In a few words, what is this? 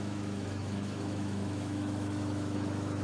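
lawn mower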